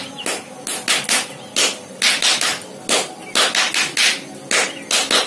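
Rose-ringed parakeet's feet stamping on a wooden ledge as it dances: a run of sharp taps, several a second and often in quick pairs, at an uneven pace.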